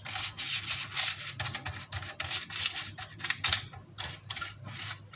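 Silicone pastry brush rubbing oil over the paper lining of a round metal baking tin, a quick run of scratchy back-and-forth strokes, several a second.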